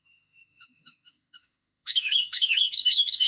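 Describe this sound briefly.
Sooty-headed bulbul (kutilang) decoy calling. A sharp call comes first.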